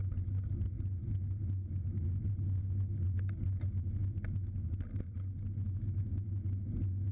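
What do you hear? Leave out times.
Steady low rumble from riding a cross bike, with wind and road noise on the microphone.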